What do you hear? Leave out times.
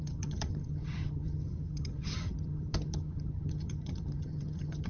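Computer keyboard typing: irregular runs of quick keystrokes as code is entered, with short pauses between bursts.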